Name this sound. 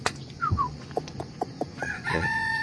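rooster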